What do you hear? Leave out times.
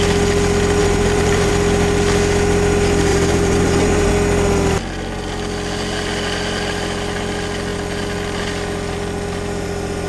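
John Deere 1025R compact tractor's three-cylinder diesel engine idling steadily.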